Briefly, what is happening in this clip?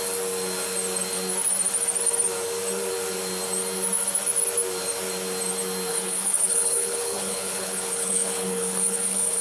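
Bagless upright vacuum cleaner running steadily as it is pushed over carpet, a constant motor hum with suction noise.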